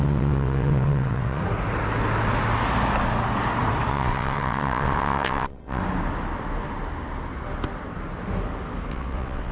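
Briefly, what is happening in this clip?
Street traffic at an intersection: a car's engine close by.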